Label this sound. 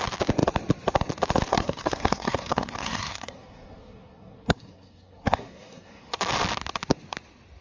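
fireworks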